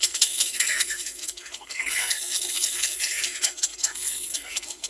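Little black cormorant chicks begging for food in the nest: a rapid, high-pitched raspy chatter.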